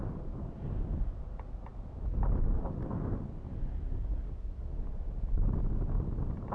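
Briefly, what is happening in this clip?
Wind buffeting the microphone of a camera on a rising high-altitude balloon payload.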